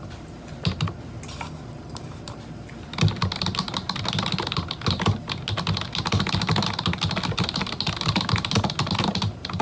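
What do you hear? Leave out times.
Computer keyboard being typed on: a few scattered keystrokes.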